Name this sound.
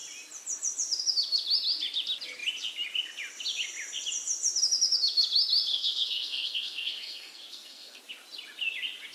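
bird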